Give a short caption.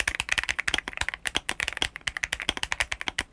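Continuous touch-typing on a modded Drop ALT High Profile 65% mechanical keyboard fitted with Akko CS Silver switches and MT3 Susuwatari keycaps.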